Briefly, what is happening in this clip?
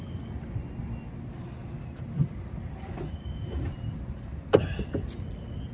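Small boat's motor running steadily with a low rumble.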